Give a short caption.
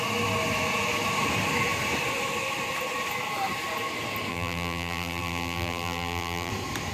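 JR Central 315 series electric train at a station platform, running with a steady rumble and a whine of several held tones that drift slightly lower.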